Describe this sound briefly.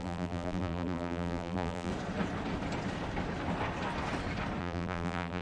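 Steam-hauled passenger train running past, a steady rumble and rail clatter of locomotive and coaches slowly fading as it draws away.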